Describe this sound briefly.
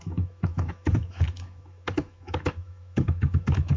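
Fast typing on a computer keyboard, keys clicking in four quick runs with short pauses between them, as a website login is typed in.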